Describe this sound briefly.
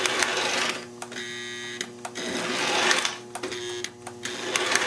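Bowser Brill O-gauge trolley running on three-rail track, its small DC permanent-magnet motor whirring along with the wheels on the rails.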